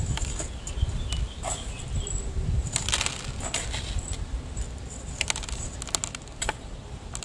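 Small gravel being spooned onto the potting mix of a small plastic pot as a top dressing, the grit clicking and rattling in scattered small clicks and a couple of short trickling rasps.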